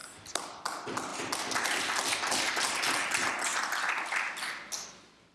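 Applause from the members of a legislative chamber: a few scattered claps, then dense clapping building about half a second in and dying away near the end.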